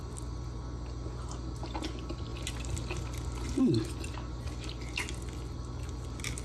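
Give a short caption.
A person chewing a mouthful of chicken.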